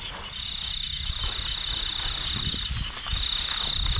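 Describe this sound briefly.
Crickets and other night insects calling: long steady high trills with short breaks, over rows of rapid pulsed chirps.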